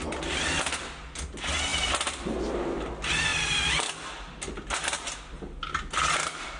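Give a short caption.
Hand ratchet clicking in quick runs as bolts on a Subaru EJ22 boxer engine's aluminium crankcase are turned.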